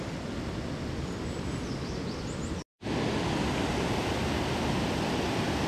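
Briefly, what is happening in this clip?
Mountain stream rushing over boulders and rapids.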